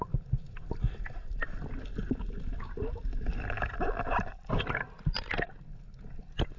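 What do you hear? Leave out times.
Water sloshing and gurgling around a camera in a waterproof housing as a snorkeler goes from the surface to underwater, with a steady low rumble and many sharp clicks and pops.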